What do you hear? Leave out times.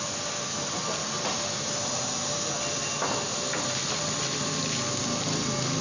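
Workshop machinery running steadily with a high hiss and a constant whine, with occasional short knocks.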